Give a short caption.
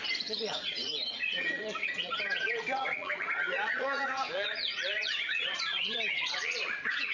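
White-rumped shama singing without a break: a fast, varied stream of whistled phrases, rapid trills and sliding notes.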